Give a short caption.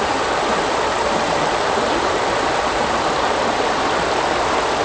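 Steady, even hiss of light rain falling on and around a creek.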